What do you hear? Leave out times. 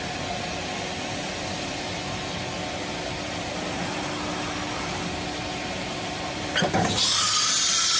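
Woodworking ATC CNC router running with a steady mechanical hum.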